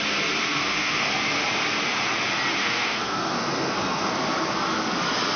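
Electric drill clamped in a bench vise, running steadily and spinning a small bronze finial held in its chuck. A higher hiss over the motor noise drops away about three seconds in.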